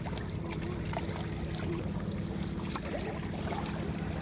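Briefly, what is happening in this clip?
An engine runs with a steady, even drone. Over it come scattered small clicks and wet rustles from a mesh fishing net full of small fish being shaken and lifted.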